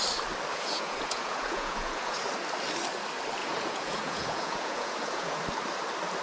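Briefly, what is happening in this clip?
Small rocky stream flowing, a steady rush of water.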